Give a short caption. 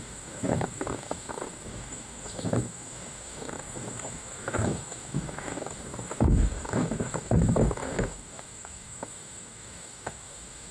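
Hobie kayak's Mirage Drive pedal fins knocking on the stream bed in shallow water: scattered light knocks.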